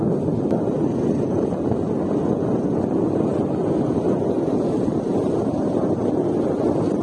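Steady rushing noise of wind, even and unbroken, with no distinct events.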